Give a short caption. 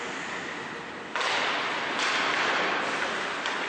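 Ice hockey rink game sounds around a faceoff.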